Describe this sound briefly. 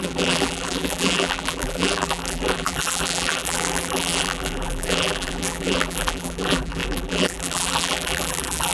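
Close-up crunching, biting and chewing of soft, powdery frozen ice: a dense, continuous run of crisp crunches and scrapes.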